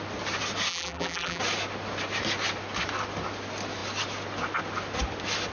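Heavy brown card being folded along a scored line and rubbed flat by hand, giving short, irregular papery scrapes and rustles.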